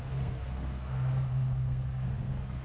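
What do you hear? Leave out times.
Twin outboard motors driving a boat under way, a steady low drone, with the rush of the wake and wind buffeting the microphone.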